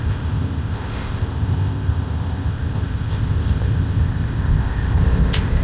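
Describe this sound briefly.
Night-time campsite ambience: a steady low rumble with faint high-pitched chirps now and then.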